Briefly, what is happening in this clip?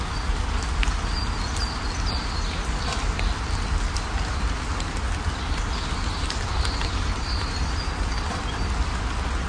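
Steady hiss of rain and a wet road heard from inside a moving car, over a constant low rumble, with brief high chirps coming and going.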